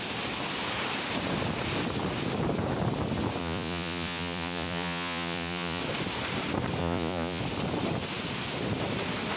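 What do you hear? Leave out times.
Heavy monsoon downpour driven by strong wind: a steady rushing hiss of rain, with several stronger gusts buffeting the microphone in low rumbling surges.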